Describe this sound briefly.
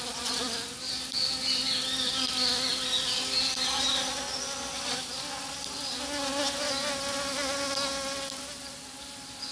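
Honeybees buzzing close up while foraging in a flower: a hum that swells as bees fly near and fades as they move off, several times over. A few sharp clicks are scattered through it.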